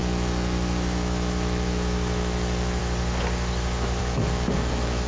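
Steady electrical hum with its harmonics under a hiss, from an old video-tape camcorder recording, with two brief faint sounds close together about four and a half seconds in.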